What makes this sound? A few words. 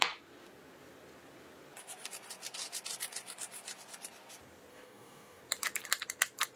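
ice cream scoop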